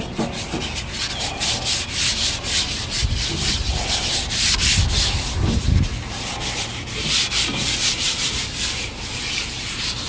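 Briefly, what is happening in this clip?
A paper towel rubbed back and forth over the oiled flat-top plate of a Suburban Elite Series griddle, spreading olive oil to season it: a continuous scratchy rubbing.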